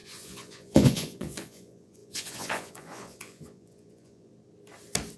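A hardcover picture book being handled: its pages rustle, and the book bumps several times. The loudest thump comes about half a second in, and a sharper knock comes near the end.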